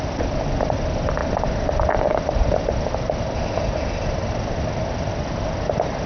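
Scattered light clicks and crunches of ice-fishing rods and reels being handled on the ice, in two clusters: a half to three seconds in, and again near the end.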